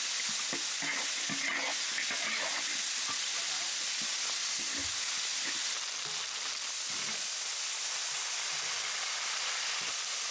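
Scallions, doubanjiang, Sichuan peppercorns and a spice bag frying in hot oil, a steady sizzle, with a spatula stirring and scraping against the pot now and then.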